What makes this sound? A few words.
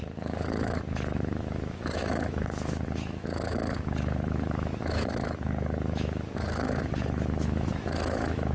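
cat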